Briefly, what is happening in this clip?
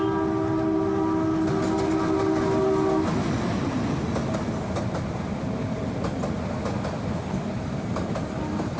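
Meter-gauge passenger train passing at a level crossing.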